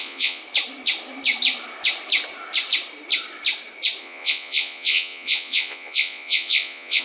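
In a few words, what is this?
bird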